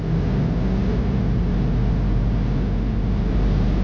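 Steady background hiss with a low rumbling hum and no speech.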